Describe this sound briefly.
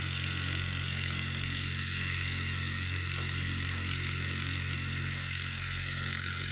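Small hot-air Stirling engine model running at speed, its flywheel belt-driving a little generator that lights an LED.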